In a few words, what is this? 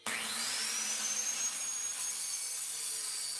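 angle grinder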